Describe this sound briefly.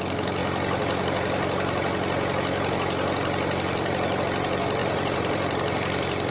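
Old trailer-mounted engine-driven welder running steadily at an even idle, a low, constant engine drone.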